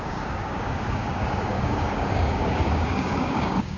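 Street traffic on a wet road: a steady rush of tyre noise that slowly swells as a vehicle draws near, cutting off suddenly just before the end.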